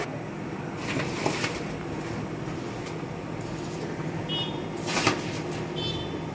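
Water at a rolling boil in a steel kadhai, with a steady low hum underneath, while a steel spoon adds washed rice and split green moong dal, knocking and scraping against the pan a few times, loudest about four and a half seconds in.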